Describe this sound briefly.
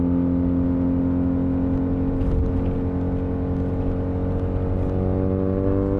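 2023 BMW R1250RS boxer-twin engine running under way, heard from a recorder in the rear seat bag. The pitch climbs slowly as the bike accelerates.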